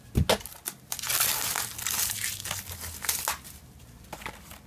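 Wrapping and tape being torn off a Blu-ray digibook: crinkling with a run of sharp crackles, busiest from about a second and a half to three and a half seconds in.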